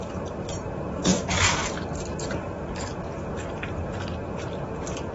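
Shiba Inu chewing food: faint, scattered crunching and clicks, with a slightly louder crunch about one and a half seconds in.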